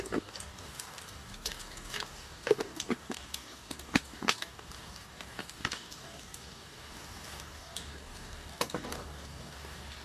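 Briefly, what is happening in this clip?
Metal clinks and knocks of camp cookware as a small gas burner and an aluminium kettle are handled and set up, with water poured from a plastic bottle into the kettle.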